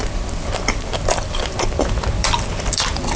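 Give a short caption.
Crispy fried chicken in kimchi sauce being torn apart by gloved hands and chewed close to the microphone, with irregular sharp crunches of the fried coating.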